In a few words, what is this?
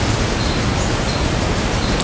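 socket wrench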